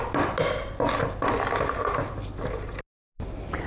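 Irregular light clinks and knocks of kitchen utensils against a metal muffin tray and the countertop, several in the first three seconds, followed by a brief dropout to silence.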